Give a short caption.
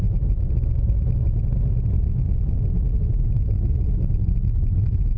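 Steady low rumble of a car driving, heard from inside the cabin.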